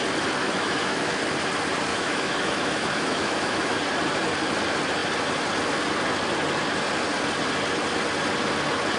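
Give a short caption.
John Deere 270 disc mower running as it cuts standing grass, its spinning discs and cutterbar gears over the John Deere 5320 tractor's diesel engine running under load. Loud and steady, without change.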